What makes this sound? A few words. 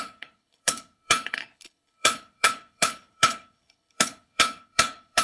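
hammer and anvil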